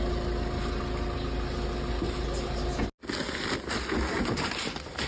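A car's engine idling, heard from the cabin as a low steady rumble while the door is opened. After an abrupt break about three seconds in, rustling and light bumps as a plastic-wrapped sack is lifted out of the car's boot.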